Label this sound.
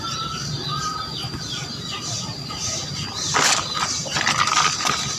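tent fabric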